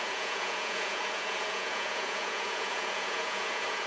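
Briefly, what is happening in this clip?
Steady, even hiss with a faint low hum under it, like a fan running, with no distinct knocks or clicks.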